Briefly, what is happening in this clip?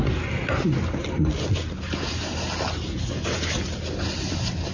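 Two people eating at close range: quiet chewing with a few short, sharp lip smacks and mouth noises scattered through, plus one or two brief hums.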